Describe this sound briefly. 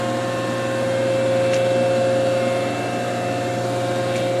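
Old Rockford hydraulic planer-type milling machine running.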